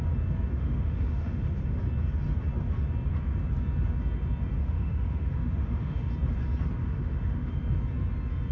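Airbus A350 cabin noise while the airliner rolls on the ground just after landing: a loud, steady low rumble from the wheels and airframe, with faint steady tones above it.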